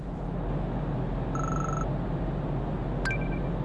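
Steady low rumble of the car ferry's engines heard from the open deck. About one and a half seconds in there is a brief high trilling beep, and a little after three seconds a sharp click with a short chirp.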